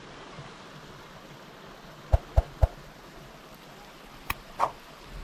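Steady outdoor hiss with three quick, sharp knocks about halfway through and two more a couple of seconds later, then a low rumble near the end.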